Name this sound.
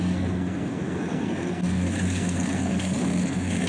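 combine harvester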